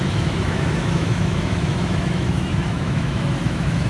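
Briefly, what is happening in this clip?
Large diesel-type heavy vehicle engine running close by, with general street traffic noise around it.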